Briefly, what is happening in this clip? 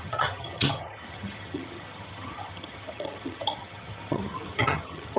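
Computer keyboard keys and mouse buttons clicking in scattered small groups with short pauses between.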